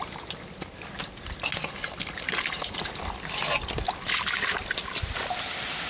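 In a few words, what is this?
muddy water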